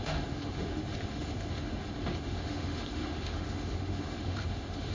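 Chicken afritada simmering in a frying pan just after water is added to the drying sauce, sizzling and bubbling steadily with small crackles throughout. Two sharp knocks right at the start.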